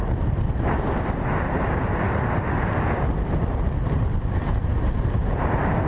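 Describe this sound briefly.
Strong wind rushing over an action camera's microphone while descending under an open parachute canopy. The rush is loud and steady, heaviest in the low rumble, and its higher hiss dips and returns now and then.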